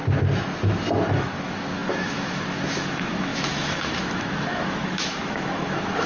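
A few dull thumps about half a second to a second in, then scattered light clicks and taps: the handling knocks of the printed cloth being put up against the wall.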